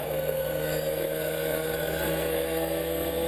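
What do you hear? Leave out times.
Millington-engined Ford Escort race car's engine heard from inside the stripped cabin, pulling at moderate revs.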